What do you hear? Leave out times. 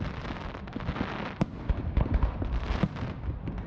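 Aerial firework shells bursting one after another, with sharp bangs throughout.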